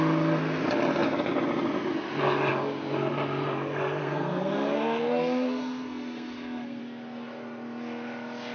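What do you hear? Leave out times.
Porsche Boxster GTS's 3.4-litre flat-six engine under hard driving. Its pitch climbs and falls several times as it accelerates and eases off, and some climbs end in a quick drop.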